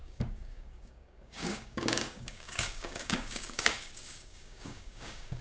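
Plastic shrink-wrap being torn and crinkled off a sealed trading-card box, in irregular rustling bursts with a few sharp clicks.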